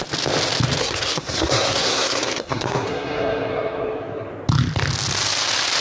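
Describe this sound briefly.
Consumer firework battery (cake) firing its shots one after another: frequent sharp pops and bangs over a continuous dense crackle.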